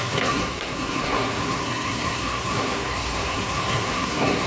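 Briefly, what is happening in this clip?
Yellowtail head meat and kuruma prawns sizzling in soy sauce and fish fat in a large frying pan, with a few light clicks of a metal spoon against the pan, over a steady hum.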